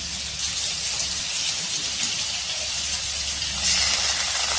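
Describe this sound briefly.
Chopped onions, already sautéed soft, sizzling in hot oil in a pan.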